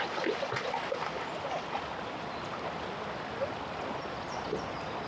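Steady hiss of a small stream's running water. About half a second to a second in there is a quick cluster of light ticks and small splashes. Faint high chirps come near the end.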